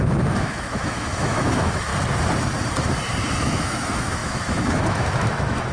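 Sea waves breaking against a stone harbour wall, with wind buffeting the microphone. The loudest surge dies away about half a second in, leaving a steady rush of wind and sea.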